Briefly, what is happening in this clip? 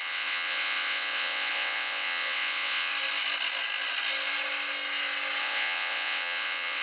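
Bench grinder's white aluminium oxide wheel grinding the steel tip of a bowl gouge held in a fingernail jig, sharpening its bevel.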